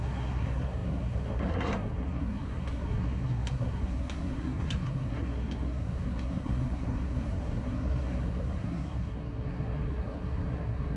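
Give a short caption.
Diesel engine of a Volvo crawler excavator running under load as it digs and swings soil.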